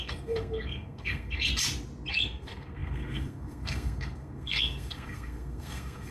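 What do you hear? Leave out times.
Pet budgerigars (parakeets) chirping.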